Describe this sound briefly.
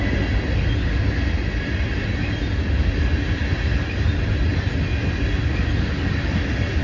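Freight train of tank cars rolling past: a steady low rumble of steel wheels on rail with clickety-clack over the rail joints.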